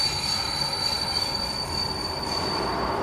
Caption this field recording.
The bridge connecting the Romanian and Bulgarian banks of the Danube is of heavy steel. The train passes across the river, tossing long shadows on the water while the sounds of its ponderous weight is ground between rails and wheels.